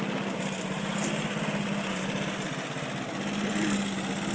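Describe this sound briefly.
Craftsman walk-behind gasoline lawn mower engine running steadily as it is pushed across grass.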